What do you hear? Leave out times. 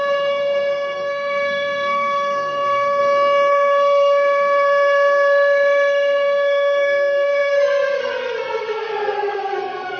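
Tornado siren wailing.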